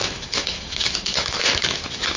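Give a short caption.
Chocolate and candy wrappers being crinkled and torn open by hand: irregular bursts of crackling with sharp rips.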